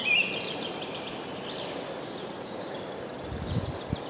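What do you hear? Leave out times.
Songbirds singing in woodland.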